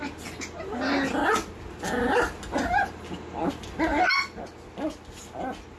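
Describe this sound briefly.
Small dogs vocalizing in play: a run of short, wavering whines and yips.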